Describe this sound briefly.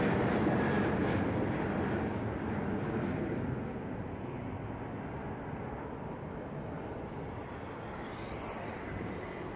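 Boeing 737-800's CFM56-7B jet engines at go-around thrust during an aborted landing.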